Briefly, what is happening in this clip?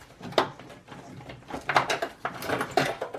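Gloved hands handling the parts of an open desktop PC case: irregular clicks, rattles and clatter of sheet-metal and plastic parts, with cable connectors being pulled and rustling.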